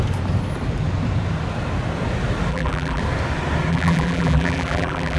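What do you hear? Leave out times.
Steady low rumble of road traffic driving over the railroad crossing.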